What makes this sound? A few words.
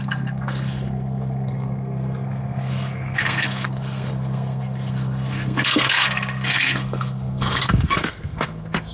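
household objects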